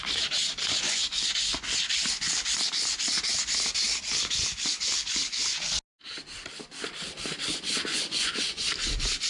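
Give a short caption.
A sheet of 400-grit sandpaper rubbed by hand over the painted steel of a Honda Civic engine bay in quick back-and-forth strokes, scuffing the old paint to prepare it for primer. There are a couple of dull knocks along the way.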